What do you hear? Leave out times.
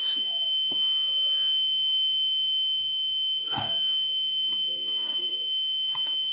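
Alarm buzzer sounding one continuous high-pitched tone: the ambient-monitoring board's alert for fire, smoke or over-temperature.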